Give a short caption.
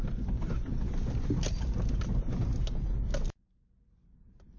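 An older four-wheel drive's engine and drivetrain heard from inside the cab, a steady low rumble in low range over a rough track, with many short clicks and rattles from the body and loose items.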